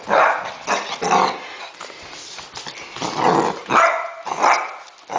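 An 11-week-old basset hound puppy barking in a run of short, loud barks, a few together, a brief lull, then several more in quick succession.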